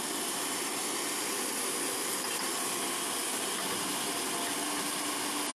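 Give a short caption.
Diesel engine of a heavy truck loaded with a JCB excavator, running steadily.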